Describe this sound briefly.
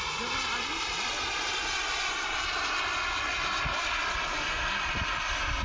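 Xicoy X-45 model gas turbine of an RC jet running in flight, a steady whine and hiss from the airborne model.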